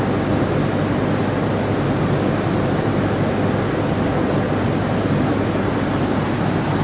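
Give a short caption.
Steady hum and rushing noise of an AM class electric multiple unit standing in the platform as it powers up, its auxiliary fans and equipment running with a faint low drone underneath.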